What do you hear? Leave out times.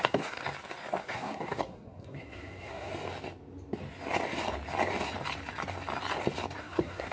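Wooden spoon stirring dry flour mixture in a plastic mixing bowl: an irregular scraping with small clicks where the spoon knocks the bowl, pausing briefly now and then.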